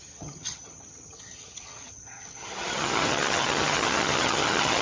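Heavy tropical downpour setting in about halfway through: a loud, steady hiss of rain that swells up within about half a second and then holds. Before it, hands tossing shredded pomelo peel with starch in a metal basin make a few soft clicks and rustles.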